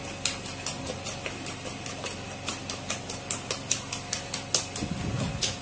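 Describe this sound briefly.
A fork beating eggs and sugar in a ceramic plate.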